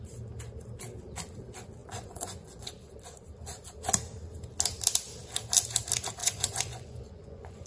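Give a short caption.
A small plastic spoon being tapped and shaken to sprinkle dried mixed herbs into a glass bowl of beaten eggs.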